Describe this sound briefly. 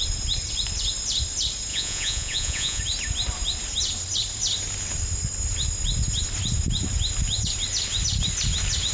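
Rural outdoor ambience of a steady high insect drone and runs of quick, short downward chirps.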